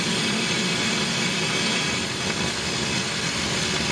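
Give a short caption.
Steam hissing steadily from the standing SP&S 700, a 4-8-4 Northern-type steam locomotive, as it vents steam around its front end.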